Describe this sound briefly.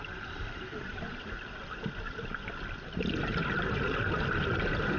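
Scuba diver breathing through a regulator underwater.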